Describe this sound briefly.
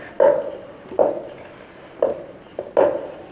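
Cauliflower florets being mixed by hand into a thick gram-flour batter in a stainless steel bowl.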